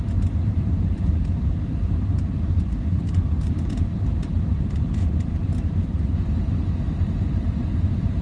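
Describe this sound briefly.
Steady low rumble of an Airbus A320's engines and airflow heard from inside the cabin on final approach.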